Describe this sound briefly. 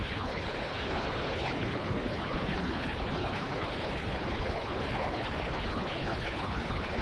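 Freefall airflow rushing over a skydiver's camera microphone: a steady, dense wind noise that dips slightly a few times and picks up again.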